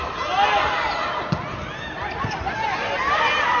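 Live indoor volleyball rally: sneakers squeaking on the court and scattered crowd shouts echo through the arena, with a sharp slap of a hand on the ball about one and a half seconds in.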